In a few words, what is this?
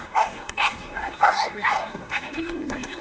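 dog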